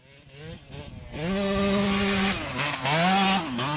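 ATV engine revving in bursts: the sound fades in, the revs climb and hold, drop briefly about two and a half seconds in, climb and hold again, then drop and pick up once more near the end.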